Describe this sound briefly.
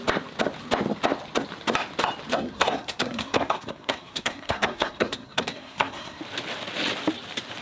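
Rapid, uneven chopping.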